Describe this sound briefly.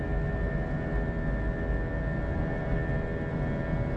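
Airbus A321 jet engines running, heard from inside the passenger cabin as the airliner rolls along the runway: several steady whining tones over a continuous low rumble.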